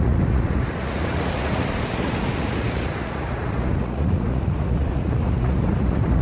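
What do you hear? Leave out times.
Wind buffeting the microphone: a loud, steady low rushing.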